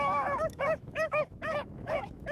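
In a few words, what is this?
beagle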